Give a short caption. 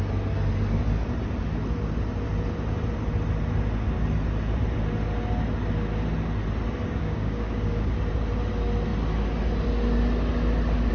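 Sumitomo SH210-6 excavator's diesel engine running steadily under work: a constant low drone with a faint higher whine above it.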